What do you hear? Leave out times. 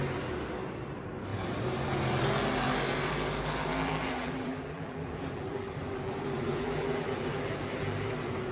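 Monster truck engine running loudly, its pitch shifting up and down as it revs.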